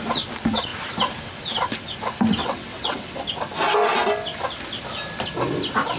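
Chickens calling without pause, a quick stream of short, high, falling cheeps with clucks among them. A low thud comes about two seconds in, and a short, loud rush of noise about three and a half seconds in.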